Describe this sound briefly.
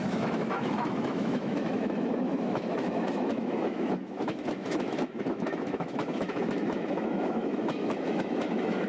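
A steam locomotive approaches and passes close by with a train of coaches.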